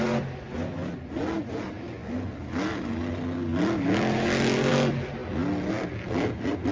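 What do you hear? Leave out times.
El Toro Loco monster truck's supercharged V8 engine revving hard again and again, its pitch climbing and falling with the throttle, with several loud full-throttle bursts.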